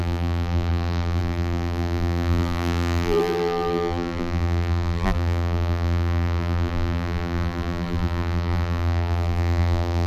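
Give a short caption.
Steady low rumble of road traffic at a level crossing.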